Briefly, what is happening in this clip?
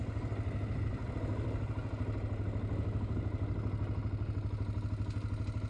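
Single-cylinder four-stroke engine of a Honda 400-class sport quad idling steadily with an even, rapid pulse.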